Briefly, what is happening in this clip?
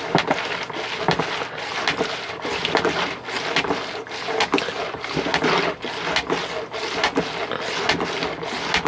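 Plastic plunger of a Hershey's chocolate milk mixer pitcher pumped by hand.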